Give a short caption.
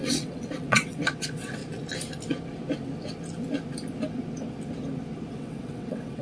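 Close-up eating of noodle soup: wet slurping and chewing sounds, with scattered sharp clicks of a plastic spoon and chopsticks against a plastic bowl.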